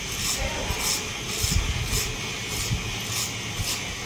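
Hair being cut: a steady hiss with a short crisp stroke about twice a second.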